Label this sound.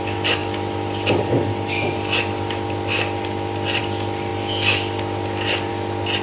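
vegetable peeler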